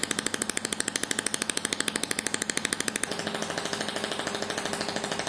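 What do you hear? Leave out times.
400 W mold-repair laser welding machine firing a rapid, even train of laser pulses, each a sharp snap as it strikes the metal.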